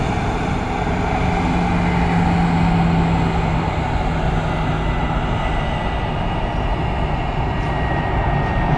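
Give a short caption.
Distant jet airliner landing.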